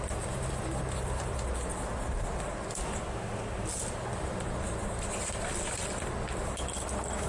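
Coloured pencil scratching across paper in short strokes, with a few light sharp clicks.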